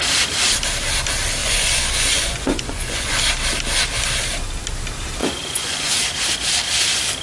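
A cloth shop rag rubbing the inside of a freshly honed, oily cast-iron cylinder bore, wiping out the honing oil and grit. It is a faint rubbing with a couple of small knocks.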